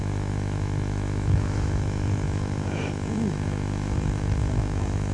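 Steady low background hiss and hum with a light low rumble, and a faint short pitched call or voice about two and a half seconds in.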